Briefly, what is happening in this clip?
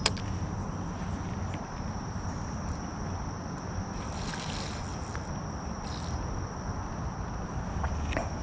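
A steady high-pitched insect drone over a low rumble.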